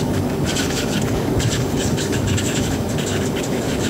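Felt-tip permanent marker writing on paper: faint, irregular scratchy strokes as the words are written out.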